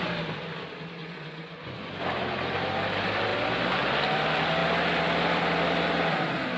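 UAZ-469 off-roader's engine working through deep mud: it eases off about half a second in, revs up again about two seconds in, and eases near the end.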